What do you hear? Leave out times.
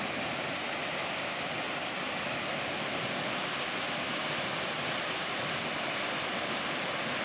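Waterfall plunging down a rock face into its pool, a loud, steady, even rush of falling and splashing water.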